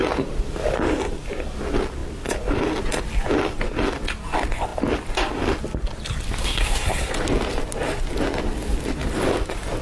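Mouthfuls of frozen pressed shaved ice being bitten and chewed close up: repeated sharp, irregular crunches as the ice breaks between the teeth, with the wet grinding of crushed ice being chewed.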